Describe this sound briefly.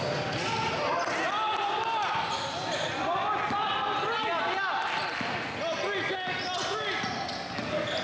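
Live basketball game in a large gym: sneakers squeaking on the hardwood court, the ball bouncing, and players calling out to each other.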